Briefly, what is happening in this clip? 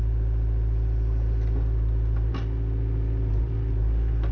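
Heavy equipment engine running steadily under load while The Beak concrete-removal attachment works.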